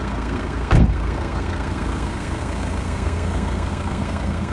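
Hyundai County minibus engine idling steadily, heard from inside the cab. A single sharp thump about a second in.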